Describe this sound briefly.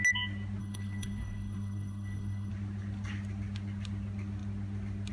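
Nokia 3530 mobile phone in its ringtone menu.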